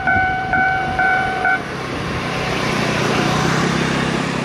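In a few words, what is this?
level crossing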